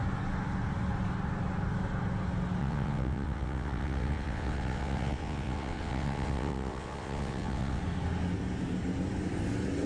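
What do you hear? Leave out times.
Supercharged 6.2-litre Hemi V8 of a 2022 Dodge Challenger SRT Hellcat pulling hard in a race, heard from inside its cabin.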